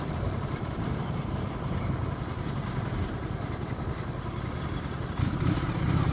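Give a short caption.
Honda Shadow 750's V-twin engine running as the motorcycle rides over cobblestone paving.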